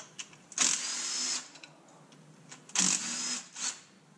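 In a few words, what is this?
impact gun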